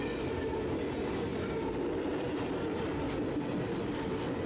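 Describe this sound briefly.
CSX double-stack intermodal well cars rolling past at speed: a steady, loud rumble of steel wheels on rail, with faint repeated clicks from the wheels and a thin high ringing tone.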